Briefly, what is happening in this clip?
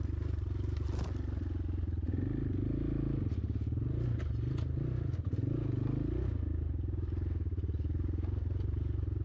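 Hengjian CB250 single-cylinder four-stroke dirt bike engine running at low revs.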